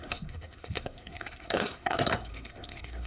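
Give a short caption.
A Labrador retriever gnawing on a large, hard chew treat: irregular crunches and cracks as its teeth break into it, a few of them much louder snaps.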